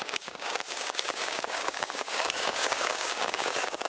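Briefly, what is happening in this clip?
Many fireworks and firecrackers going off at once: a continuous, dense crackle of overlapping bangs with no break.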